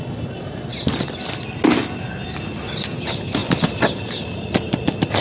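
Plastic courier mailer bag crinkling and crackling under fingers as it is handled, in sharp irregular crackles, the loudest about one and a half seconds in and a quick cluster near the middle. A short high falling chirp sounds three times in the background.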